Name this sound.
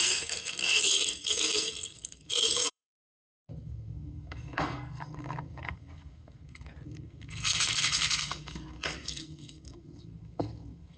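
slime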